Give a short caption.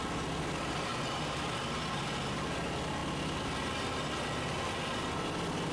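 Yuxing YXN 94 3D high-speed computerized multi-needle chain stitch quilting machine running while it stitches a quilt: a steady, loud mechanical running noise over a low hum.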